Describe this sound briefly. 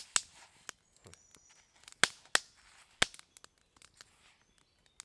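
Wood campfire crackling, with sharp, loud pops at irregular intervals, several of them close together in pairs.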